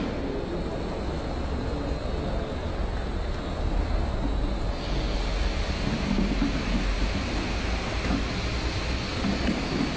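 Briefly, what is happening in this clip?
Automatic double-side adhesive labeling machine running: steady mechanical noise of the conveyor and label applicators.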